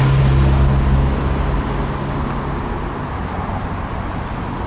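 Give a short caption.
City street traffic: a steady wash of road noise with several vehicles passing.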